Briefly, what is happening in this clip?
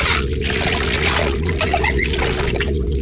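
Bath water trickling and splashing in short irregular surges, with a few brief squeaky glides, over a low steady hum.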